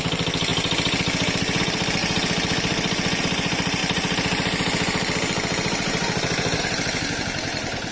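Small engine running steadily at a fast, even beat, the kind of pump engine used to drain a pond through a pipe; it gets quieter near the end.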